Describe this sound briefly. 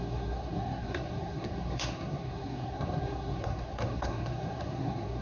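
Sharp plastic clicks of micropipetting, from the micropipette and small plastic tubes, over a steady low hum. There are a few scattered clicks.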